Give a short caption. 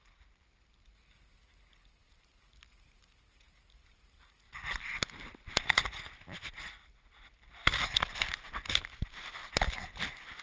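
Dog sled running over snow.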